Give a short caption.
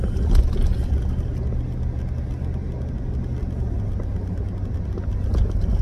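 Steady low rumble of engine and road noise inside a pickup truck's cabin while it drives along.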